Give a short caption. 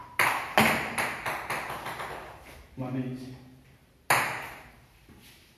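Table tennis rally.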